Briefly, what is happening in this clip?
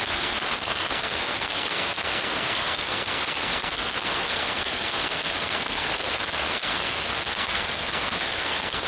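Steady rain falling on forest foliage, a constant patter with many single drops ticking on leaves throughout.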